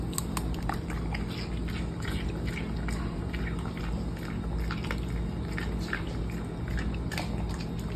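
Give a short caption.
A dog biting and chewing watermelon flesh from a slice, a scatter of irregular wet crunching clicks over a steady low hum.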